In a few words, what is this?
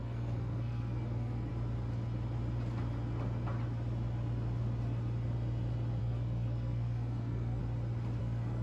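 hum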